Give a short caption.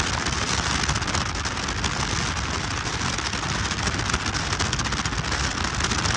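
Steady rush of wind and road noise from a moving car, heard from inside at the side window.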